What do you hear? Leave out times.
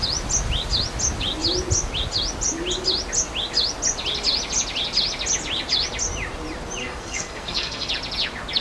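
A flock of small birds, gelatik (Java sparrows), chirping in quick overlapping calls.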